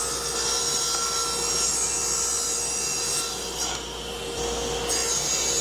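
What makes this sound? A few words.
table saw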